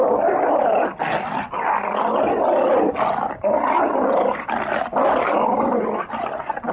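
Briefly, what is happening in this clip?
Dogs growling and barking without pause, sharp barks and snaps breaking through a continuous snarl.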